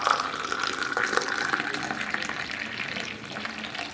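Milk tea poured in a thin stream from a height into a glass cup: a steady splashing pour that froths the tea as the glass fills.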